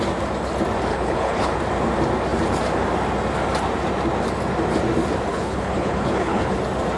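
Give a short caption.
Steady road and engine noise heard from inside a vehicle travelling at highway speed.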